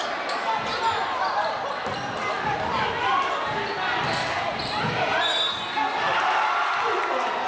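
Gym crowd talking and shouting during a basketball game, with a basketball bouncing on the hardwood floor and short sharp knocks, echoing in the large hall.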